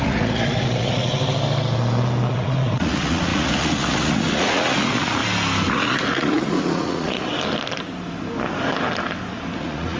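Car engines at low speed. A deep, steady engine note holds for about three seconds, then changes abruptly to a different engine that revs up around three and a half to four and a half seconds in as the car pulls away.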